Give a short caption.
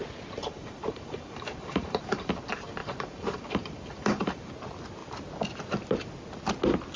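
Close-up chewing of a mouthful of cheese-covered French fries, with soft wet mouth sounds. A few sharper clicks.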